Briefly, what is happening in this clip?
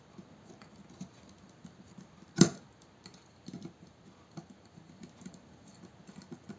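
Handling noise as a paracord lanyard is untied and pulled off a folding knife.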